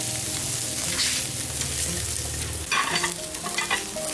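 Pork belly, steaks and sausages sizzling on a wire grate over a charcoal grill, with a few sharp clicks about three seconds in as wooden chopsticks turn the meat.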